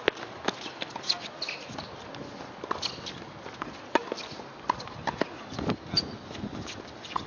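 Doubles tennis rally on a hard court: sharp pops of rackets striking the ball and the ball bouncing, irregularly spaced, with players' footsteps and short sneaker squeaks on the court surface.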